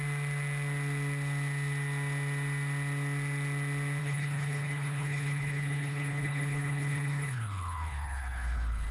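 Radio-controlled model plane's motor and propeller heard from on board, running steadily at high throttle; about three-quarters of the way in the throttle is cut and the whine falls in pitch as the propeller winds down.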